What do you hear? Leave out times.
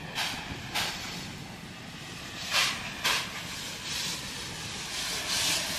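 Polish Pt47 two-cylinder steam locomotive pulling away with a train.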